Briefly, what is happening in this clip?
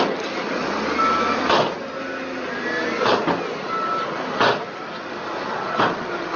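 Wheel loader's diesel engine running as it pushes and shifts freshly dumped rock.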